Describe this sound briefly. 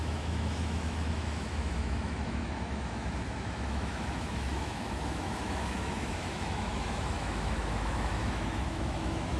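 Steady road traffic on wet streets: cars and trucks passing, with a continuous low engine rumble and a wash of tyre noise that swells as vehicles go by.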